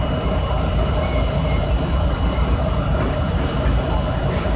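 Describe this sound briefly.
Steady low rumble and hum aboard an R32 subway train, with a thin steady high whine over it.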